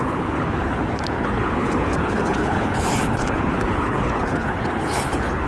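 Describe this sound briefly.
Steady outdoor hum of distant street traffic.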